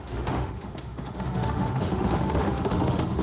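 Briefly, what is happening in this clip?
Heil 5000 rear-loader garbage truck working at the curb: its diesel runs steadily while plastic yard-waste carts clank against the rear and the cart tipper dumps them, with two short air hisses along the way.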